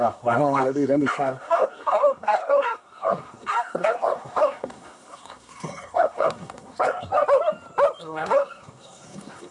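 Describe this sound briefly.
A pack of hunting dogs barking and yelping almost without pause in quick, overlapping calls, the sound of dogs giving chase on wild boar.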